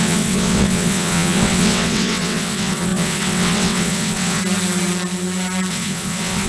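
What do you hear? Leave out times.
Multirotor drone's electric motors and propellers buzzing steadily, heard from the camera on board.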